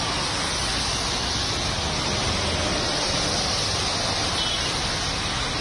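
Steady outdoor street ambience: an even hiss with a low rumble underneath and no distinct events, apart from a faint brief chirp about four and a half seconds in.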